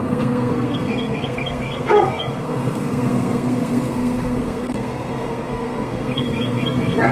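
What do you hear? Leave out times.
A Traeger pellet grill's fan runs with a steady hum while a dog barks in short bursts.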